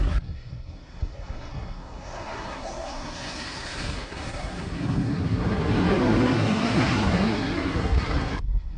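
F/A-18 Super Hornet's twin jet engines on a carrier landing: a falling high whine over the rush of the engines as the jet comes in, then a loud roar building about five seconds in as it touches down. The sound cuts off abruptly near the end.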